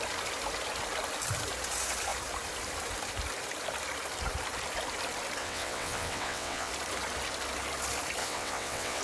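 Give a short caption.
Water from two 1100-gallon pumps rushing steadily down a 6-inch aluminium highbanker sluice over its mats and splashing into the tub below, with three brief louder moments along the way.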